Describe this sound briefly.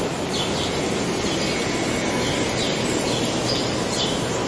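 Steady city street background noise, a low hum of traffic, with small birds chirping now and then.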